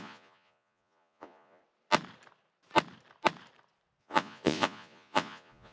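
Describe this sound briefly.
Beretta 21A pistol firing .22 LR rounds.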